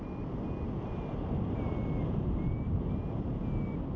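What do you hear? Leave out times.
Wind rushing hard over the camera microphone in flight, with a paragliding variometer's short high beeps repeating over it and now and then sliding up in pitch: the vario's climb tone, signalling rising air.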